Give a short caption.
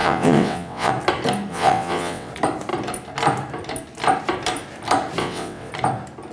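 Hydraulic engine hoist being pumped by hand to lift a heavy load: many irregular metallic clicks and clanks from the pump handle, the hooks and the rigging.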